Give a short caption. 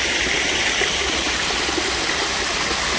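Steady rush of water from a small homemade dredge, its 12 V 1100 gph bilge pump driving water through a venturi nozzle and out of the outlet.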